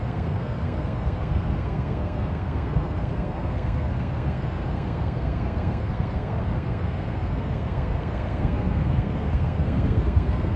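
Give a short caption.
Niagara River's rushing water.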